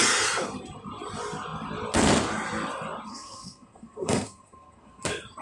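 Strikes from boxing gloves landing on Muay Thai pads: about five sharp smacks, the loudest about two seconds in and two quicker ones near the end.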